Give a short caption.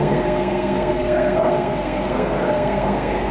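Gateway Arch tram capsule running on its descent.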